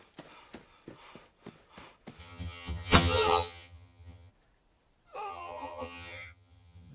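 Quick footsteps on dry ground and brush in a film soundtrack, then a sudden loud thud about three seconds in with a man's short cry. A second strained grunt follows about two seconds later.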